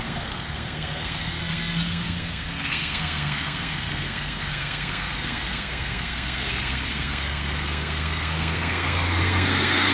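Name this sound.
truck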